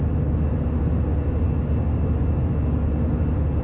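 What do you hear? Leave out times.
Steady in-flight cabin noise of an Airbus A319 heard beside the wing: an even, low-pitched roar of the jet engines and rushing air, with faint steady tones over it and no change in level.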